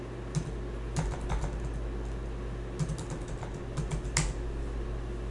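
Computer keyboard typing as a username and password are entered, in short runs of quick keystrokes: one about a second in, another around three seconds in, and a louder single keystroke a little after four seconds.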